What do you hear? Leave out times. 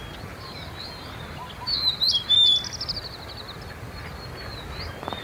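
Birds calling over a faint, steady outdoor background: scattered short high chirps.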